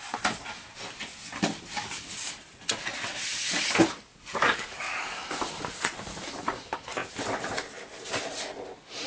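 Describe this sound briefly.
A cardboard board-game box and its paper contents being handled: on-and-off rustling and rubbing, with occasional light taps.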